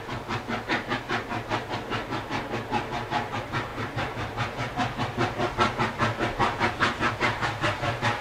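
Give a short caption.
New South Wales 36 class steam locomotive 3642 working hard up a steep grade: a steady, rapid beat of exhaust chuffs that grows louder as it approaches.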